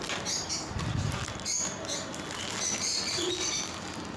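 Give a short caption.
Plastic packaging and tubing being handled by hand, giving scattered light rustles and small clicks.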